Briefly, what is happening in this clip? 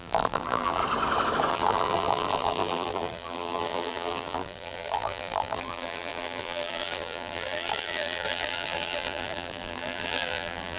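Electric motor and gearbox of a scale RC crawler truck whining as it drives through mud and water. A high steady whine sits over a gear hum.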